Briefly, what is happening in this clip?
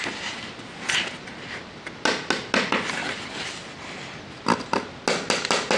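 Hands handling a fabric Spider-Man mask: faint rubbing of the cloth.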